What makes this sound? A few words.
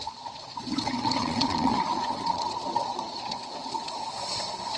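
scuba bubbles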